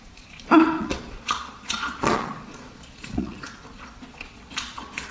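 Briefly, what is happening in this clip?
Close-up eating sounds of biting and chewing into the head of a whole cooked octopus.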